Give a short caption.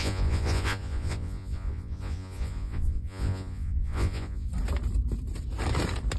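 Newspaper rustling and crinkling as a puppy moves about on it, in irregular spells of crackling.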